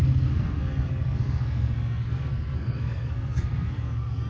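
Low diesel rumble of a passenger train's trailing EMD F59PHI locomotive moving away from the crossing, slowly fading.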